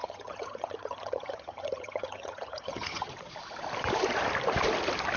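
River water flowing and trickling, growing a little louder in the second half, with a few light knocks or splashes near the end.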